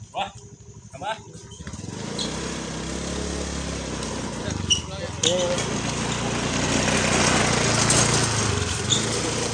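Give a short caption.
Badminton doubles rally: sharp racket strikes on the shuttlecock and quick footsteps on the court, heard as a string of separate clicks.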